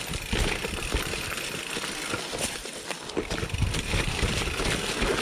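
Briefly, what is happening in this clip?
Mountain bike rolling down a rough dirt forest trail: tyres running over leaves, dirt and stones, with frequent rattles and knocks from the bike over bumps.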